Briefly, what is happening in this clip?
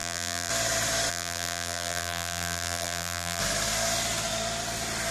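Small two-stroke biogas-fuelled generator engine running steadily.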